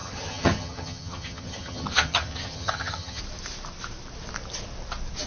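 Yorkshire terrier mother licking and nibbling at her newborn puppy, giving irregular wet clicks and smacks, to stimulate it to breathe.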